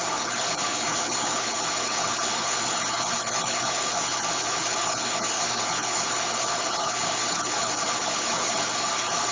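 CNC mill spindle driving a small end mill as it rough-cuts a coin die in 52100 tool steel: a steady high whine with several fixed tones over a hiss.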